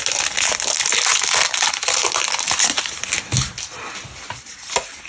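Crinkly plastic packaging of a trading-card booster pack being handled and torn, a dense run of crackling that thins out after about three seconds, with a single sharp click near the end.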